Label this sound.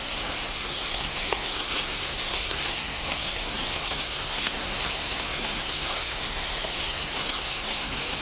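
ambient noise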